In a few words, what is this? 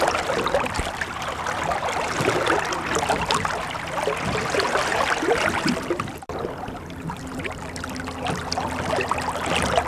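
running water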